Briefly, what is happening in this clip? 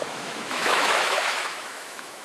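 Ocean waves breaking and washing in.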